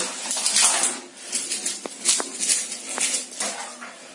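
Freshly caught carp being tipped out of a wet mesh keep net onto a tiled floor: a run of wet slaps and sharp clicks as the fish tumble onto the tiles, with the net rustling.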